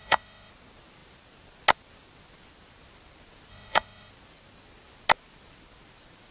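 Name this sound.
mouse click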